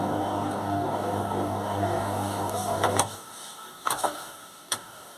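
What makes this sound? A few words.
washing machine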